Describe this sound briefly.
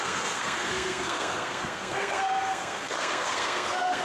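Ice hockey game sound in an indoor rink: spectators' voices and shouts over skate scrapes, with a few sharp knocks of sticks, puck and boards.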